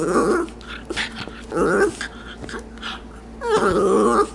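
A Schipperke 'talking': three short, wavering vocal sounds about two seconds apart, the pitch bending up and down within each.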